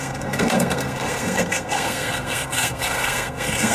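Stiff tire brush scrubbing a tire's rubber sidewall coated in foaming tire cleaner, a run of back-and-forth scrubbing strokes, with one sharp click a little under a second in.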